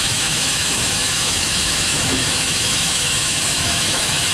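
Steam locomotive venting steam with a steady, even hiss.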